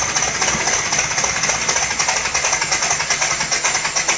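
Cotswold Heritage Gryphon twin-cylinder model steam engine running on compressed air: a fast, even beat of exhaust puffs with a light mechanical clatter.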